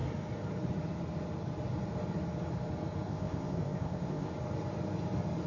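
Polytron Zeromatic top-loader's wash motor running steadily with a low hum, wired straight to the mains without the timer and turning in one direction: a bench test showing the motor works.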